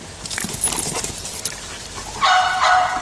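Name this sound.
dog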